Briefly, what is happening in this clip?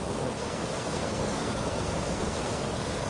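Trevi Fountain's cascades pouring over the carved rock into the basin: a steady, unbroken rush of falling and splashing water.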